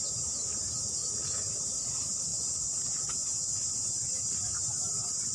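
A steady, high-pitched drone of a dense insect chorus, unbroken throughout, with a low rumble beneath it.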